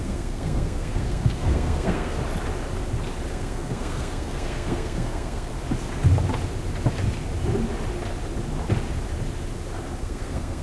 Concert Hall Silence Ambiance
A polite crowd making minute noises in an echoing concert hall. Made of multiple audio clips spliced together, in hopes that most transitions are seamless, and those that aren't can be easily edited. Taken with a black Sony IC recorder, at Boettcher Concert Hall with the Denver Young Artists Orchestra. God bless!
coughing, minimal, silence, background, concert-hall, ambiance, atmosphere, whispering, clear-throat, crowd